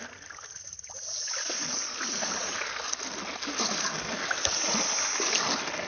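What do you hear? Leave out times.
Shallow river water trickling and splashing close by.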